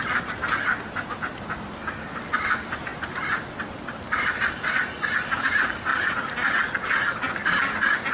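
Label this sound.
bird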